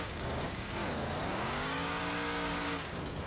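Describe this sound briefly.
A car engine held at high revs.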